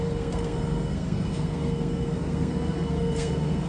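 Steady hum of laundromat washing machines and tumble dryers running, a held mid-pitched tone over a low rumble, with two short clicks, one about half a second in and one near the end.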